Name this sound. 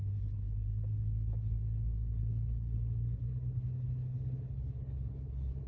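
car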